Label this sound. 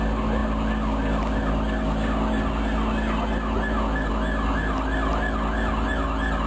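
siren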